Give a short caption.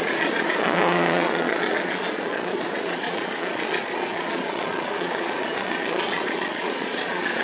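WDM-3A Alco diesel locomotive running with its train.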